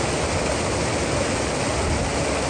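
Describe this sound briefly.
Water flowing over flat rock ledges in a shallow creek, a steady rushing splash.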